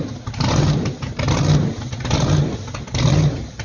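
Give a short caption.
Supercharged V8 in a mid-1960s Corvette Stingray running with a heavy, uneven lope.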